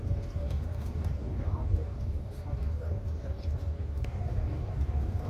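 Cabin noise of a Neoplan Tourliner coach driving on the road: a steady low rumble of engine and tyres, with a faint whine that steps up in pitch about three and a half seconds in.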